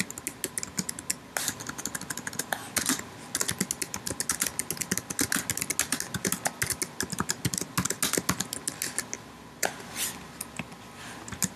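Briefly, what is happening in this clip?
Typing on a computer keyboard.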